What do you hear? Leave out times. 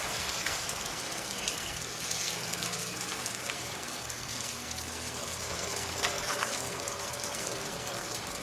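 Eggs and thin wrappers sizzling on a flat steel griddle in a steady hiss, with a few brief scrapes and taps of metal spatulas on the plate.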